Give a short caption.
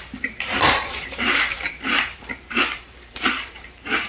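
Close-miked chewing of maple cinnamon Frosted Flakes in milk.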